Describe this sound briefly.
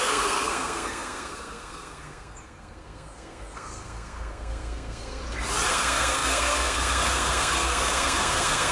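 Wonder electric paint spray gun, a compressor-free electric sprayer, running steadily while spraying paint onto the wheels.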